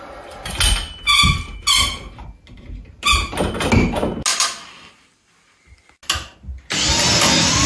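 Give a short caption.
Cordless drill-driver running in two runs as it drives screws into the wooden framing of a plasterboard dropped ceiling.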